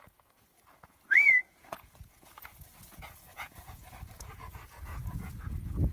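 A Greater Swiss Mountain Dog panting close by, with one short high note that rises and dips about one and a half seconds in. Rustling of movement through tall dry grass builds up near the end.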